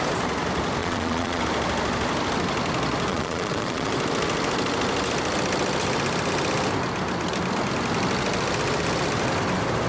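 Multi-head computerised embroidery machine stitching, its needle bars making a rapid, steady mechanical clatter that dips briefly about six and a half seconds in.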